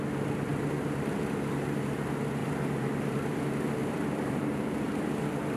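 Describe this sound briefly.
Jet engines of an Airbus A320-family airliner climbing out after takeoff: a steady, low rumble that holds level without fading.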